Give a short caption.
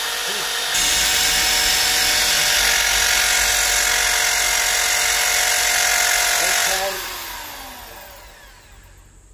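Electric drill boring into a wall.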